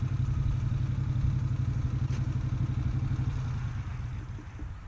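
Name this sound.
UTV engine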